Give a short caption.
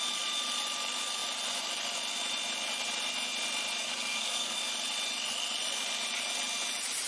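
Gekon Mikro belt grinder running, its sanding belt grinding a flat metal bar held against the contact wheel.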